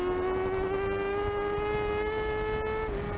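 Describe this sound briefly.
Superbike engine running at high revs at full throttle, heard from on board with wind rush.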